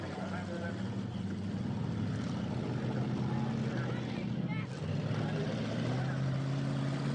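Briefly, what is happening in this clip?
Engines of full-size demolition derby cars running loud throughout, their pitch rising and falling as the drivers rev and back off.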